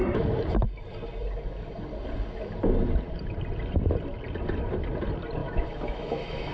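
Water sloshing and gurgling, with a sharp knock about half a second in and a few softer thumps after.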